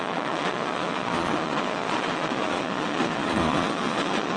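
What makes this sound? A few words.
ocean waves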